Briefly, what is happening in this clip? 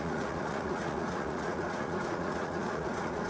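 5-inch gauge model GWR pannier tank locomotive running on compressed air on a rolling road.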